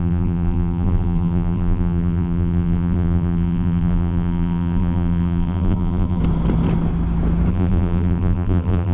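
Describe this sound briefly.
Honda CTX touring motorcycle cruising at highway speed, heard from the rider's helmet: a steady engine hum under heavy wind rush.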